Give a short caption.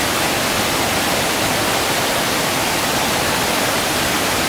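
Shallow forest stream running over rocks: a steady hiss of rushing water.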